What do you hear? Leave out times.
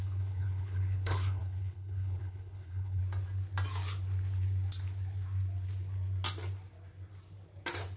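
A metal spatula scraping and clanking against a steel wok while vegetables are stir-fried.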